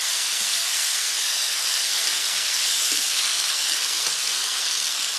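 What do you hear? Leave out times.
Rhino beetles frying in hot oil in a pan.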